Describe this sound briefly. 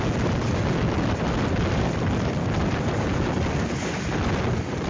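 Loud, steady rush of wind buffeting the microphone at an open window of an express passenger train running at speed, mixed with the low rumble of the coach on the rails.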